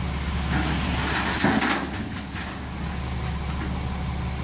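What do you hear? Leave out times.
Dump truck's diesel engine running steadily while the hydraulic hoist tips the box and the load of dirt slides out through the tailgate with a hiss.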